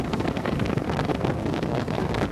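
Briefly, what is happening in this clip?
Steady wind noise buffeting the microphone over the running of a small boat's motor as the aluminium boat moves along.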